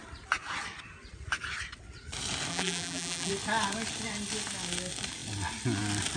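A knife cutting roast beef on a wooden cutting board, a few light taps. About two seconds in this gives way to beef sizzling on a wire grate over a charcoal grill, a steady hiss that is the loudest sound.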